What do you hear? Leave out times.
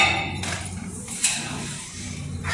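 Hard ceramic pieces clinking and knocking together at irregular intervals.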